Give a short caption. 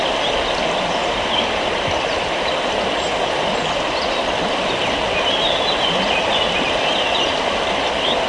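Steady rush of the Verdon river's water flowing over stones.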